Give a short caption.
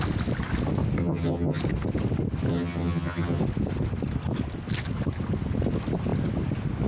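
Wind buffeting the microphone over water washing against the hull of a small outrigger boat, a steady low rush, with a few light knocks on the boat.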